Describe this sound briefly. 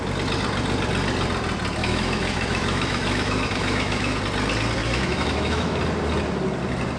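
Clark forklift's engine running, its speed rising and falling again and again as the forklift is manoeuvred to shift a disabled forklift.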